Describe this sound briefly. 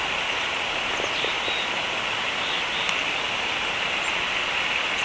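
Steady, even hiss of outdoor ambience picked up by the nest camera's microphone, with a few faint scattered ticks.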